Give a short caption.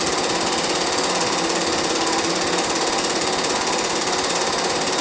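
Motion-picture film projector running: a steady, unbroken mechanical clatter. This is the sound of the old game film being projected, not sound from the game.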